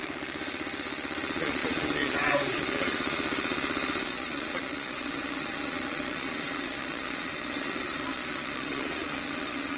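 Air compressor running steadily with an even, rapid pulsing, keeping a pneumatic nail gun's air line charged; it is a little louder for a few seconds about one and a half seconds in.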